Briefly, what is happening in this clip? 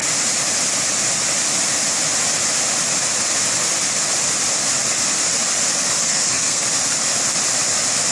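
A creek running high, rushing steadily over flat rock ledges and small drops: a constant, even wash of whitewater.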